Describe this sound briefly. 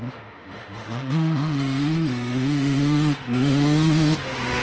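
Honda CR250R two-stroke single-cylinder engine on a three-wheeler trike, revving hard under load. The note rises and falls with the throttle and gear changes.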